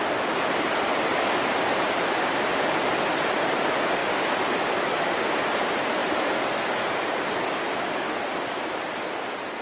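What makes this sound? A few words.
river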